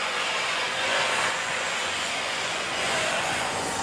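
Santa Fe 4-8-4 steam locomotive No. 3751 venting steam low at its front end: a loud, steady hiss that swells and eases slightly.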